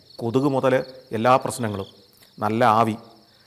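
A man talking in Malayalam in three short phrases with pauses between them, over a steady high-pitched trill of crickets.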